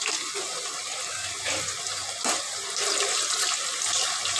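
Gram-flour pakoras deep-frying in hot oil in a wok: a steady sizzle with small crackles, and one sharp tap about two and a half seconds in.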